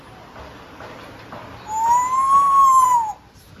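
African grey parrot giving one long whistle about two seconds in, its pitch rising and then falling back.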